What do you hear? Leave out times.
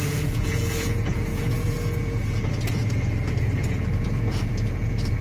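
Claas Axion 850 tractor's diesel engine running steadily under ploughing load while pulling a reversible plough, heard from inside the cab.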